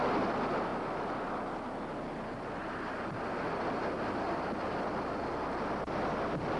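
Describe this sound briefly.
Wildfire burning in strong, gusty wind.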